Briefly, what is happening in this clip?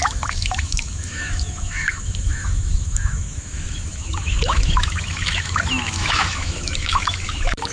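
Shallow water splashing and sloshing irregularly as a person wades and works his hands through a flooded field, over a steady low rumble of wind on the microphone.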